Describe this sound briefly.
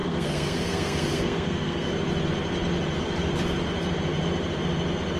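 Scania L94UB single-decker bus heard from inside the passenger saloon while under way: steady engine and running noise with a low pulsing, and a whine that slowly rises in pitch as it gathers speed.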